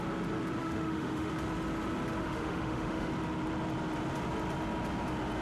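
Case IH Optum 300 CVX tractor's six-cylinder diesel engine running steadily under load as it pulls a six-furrow Kuhn Vari-Master reversible plough through the soil.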